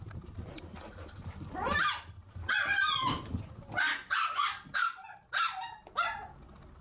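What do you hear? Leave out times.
Toy poodle puppies barking in short, high yips during play.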